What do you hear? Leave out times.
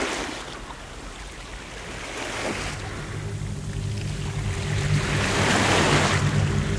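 Water rushing and splashing in a moving boat's wake, swelling and fading in waves.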